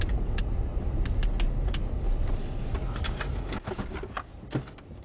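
Pickup truck driving, heard from inside the cab: a low road rumble that fades away about three and a half seconds in as the truck slows. Scattered light clicks and rattles run through it.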